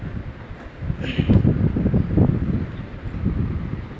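Air blowing from the outlet of a running Carrier split-type air conditioner's indoor unit onto a phone microphone held close to the vent: a fluctuating low rumble of wind buffeting, strongest in the middle.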